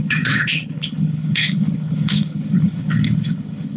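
A handful of sharp clicks and taps, about six in four seconds, from small hard tools and plastic parts being handled at a workbench, over a steady low room hum. A faint high steady whine runs through the middle.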